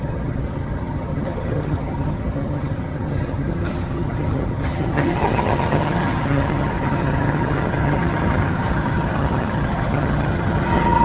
Škofa Maksimiljana Držečnika, Partizanska cesta, Maribor, Slovenia - corners for one minute
one minute for this corner: Škofa Maksimiljana Držečnika and Partizanska cesta